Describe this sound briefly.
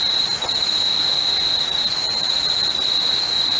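Night insects trilling in one continuous high-pitched chorus, broken by a few brief gaps.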